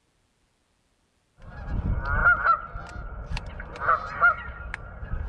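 Geese honking, a few loud honks among softer calls, starting about one and a half seconds in, with wind rumbling on the microphone.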